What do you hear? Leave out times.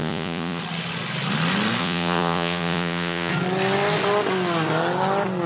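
Several figure-8 race cars' engines revving and easing off as they race around a dirt track. Their pitches rise and fall in overlapping sweeps.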